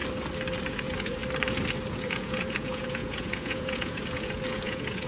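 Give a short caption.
Flock of Eurasian tree sparrows pecking seeds off a feeding tray: many faint, quick ticks.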